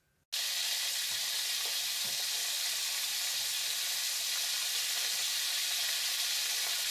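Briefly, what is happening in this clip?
Hot oil sizzling steadily in a frying pan as floured sprats fry.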